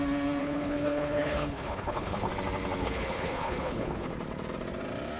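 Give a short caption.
Engine of a custom Simson Schwalbe scooter being ridden up, its note climbing steadily.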